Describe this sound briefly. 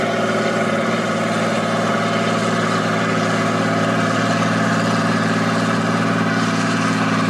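Cummins 220 diesel engine of a Lima Model 65-T shovel's four-axle truck carrier, running at a steady speed as the carrier drives, with a constant drone that barely changes in pitch.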